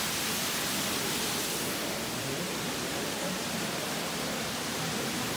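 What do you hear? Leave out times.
Steady rushing hiss of a strong current moving through an ice cave.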